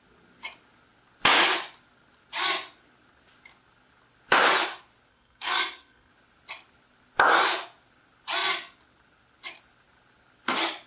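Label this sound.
hand clap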